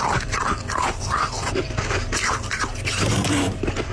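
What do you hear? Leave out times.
Pink plastic spoon scraping through thick, powdery freezer frost, repeated short crunchy scrapes at an uneven pace.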